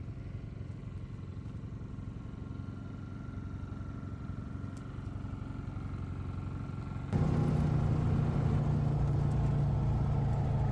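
An engine running steadily with a low hum; about six and a half seconds in it becomes suddenly louder and stays that way.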